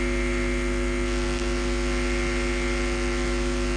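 Steady electrical mains hum with many evenly spaced overtones, unchanging throughout, with one faint tick about one and a half seconds in.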